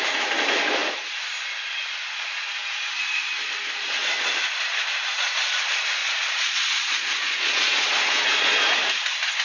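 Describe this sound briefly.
Freight train cars rolling past: tank cars, covered hoppers and boxcars, with a steady rush of steel wheels on rail.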